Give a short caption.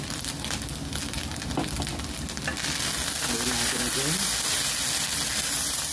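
Fried rice in a nonstick frying pan, stirred and turned with a wooden spatula.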